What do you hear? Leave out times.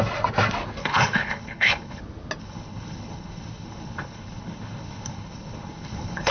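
A few sharp metallic clicks and clinks as a tin of soup is opened and handled.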